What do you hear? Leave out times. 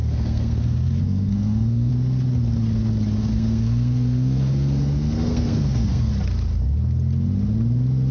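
An off-road 4x4's engine pulling slowly through icy water, its revs rising and falling several times as the driver works the throttle.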